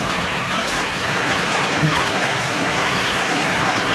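Hail and rain falling steadily in a storm: a dense, even hiss with faint scattered ticks of individual stones.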